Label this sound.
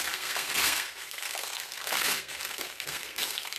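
plastic bag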